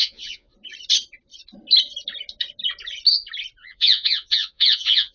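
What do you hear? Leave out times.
Budgerigars singing: a rapid, continuous chatter of chirps and warbles with only brief pauses.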